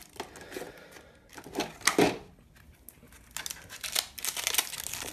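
Clear plastic packaging crinkling and rustling, with light clicks and knocks of parts being handled in a hard plastic tray. Irregular bursts, loudest about one and a half seconds in, then more crinkling toward the end.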